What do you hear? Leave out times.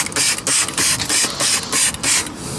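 Wheel brush scrubbing a car's alloy wheel coated in wheel cleaner, working off brake dust.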